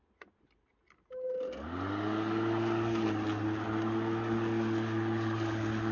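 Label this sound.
lawn mower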